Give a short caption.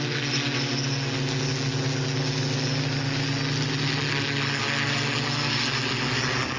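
Electric quadcopter hoverbike (Hoversurf Scorpion S3) hovering, its four propellers droning steadily with the pitch wavering slightly as the rotor speeds adjust.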